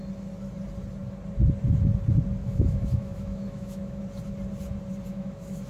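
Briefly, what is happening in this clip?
Steady low electrical hum.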